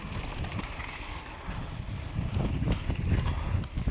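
Wind rushing over an action-camera microphone as a mountain bike descends a hardpacked dirt trail, with tyre rumble and short knocks and rattles from the bike over bumps. It gets louder about halfway through.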